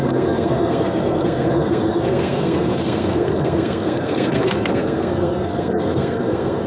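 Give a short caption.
Steady in-cabin drone of a car cruising, engine and tyre noise.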